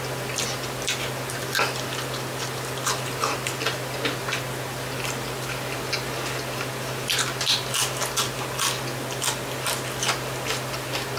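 Eating crispy whole fried tilapia: faint scattered crunches and clicks from chewing and from picking at the fried fish. They come in a quicker run about two-thirds of the way in, over a steady low hum.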